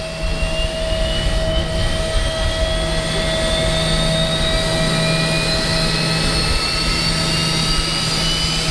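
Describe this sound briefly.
Jet aircraft engines running with a steady whine and a lower hum.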